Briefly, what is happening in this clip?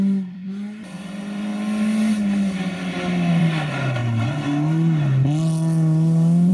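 Rally-prepared Renault Clio engine revving hard and dropping back again and again through gear changes and lifts as the car approaches and passes at speed.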